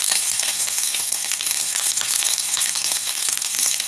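Bacon sizzling on a flat-top griddle: a steady frying hiss with many sharp crackles of spattering fat, several a second.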